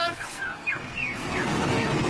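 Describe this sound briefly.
Diesel refuse truck engine running as the truck manoeuvres, with two short horn toots.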